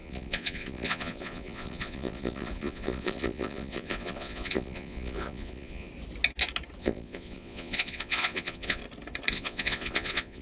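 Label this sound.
electric ratchet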